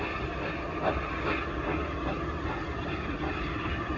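Unrebuilt Bulleid West Country class Pacific steam locomotive 34092 'Wells' running past under steam: a steady low rumble of the engine and wheels on the rails, with soft irregular puffs of exhaust about every half second.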